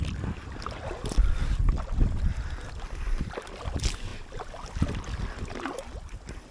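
Wind buffeting the microphone in gusts, strongest about one and a half seconds in, with small water splashes from kayak paddle strokes.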